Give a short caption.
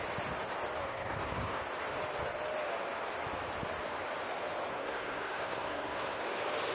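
Insects chirring steadily in grass, a continuous high-pitched sound.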